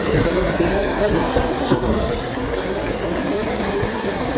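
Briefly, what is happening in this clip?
Steady rush of wind buffeting the microphone, over surf washing onto the beach.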